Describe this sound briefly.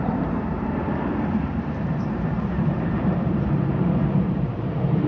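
Passing aircraft, a steady rushing drone that swells and eases.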